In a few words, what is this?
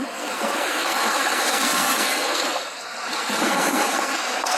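lake waves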